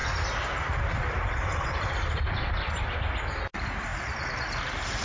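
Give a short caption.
Several songbirds singing, a run of short repeated high chirps and trills, over a steady low rumble.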